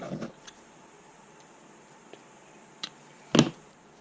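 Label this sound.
scissors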